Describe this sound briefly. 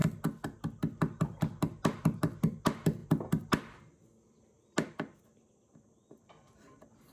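Kitchen knife rapidly chopping garlic cloves on a plastic cutting board.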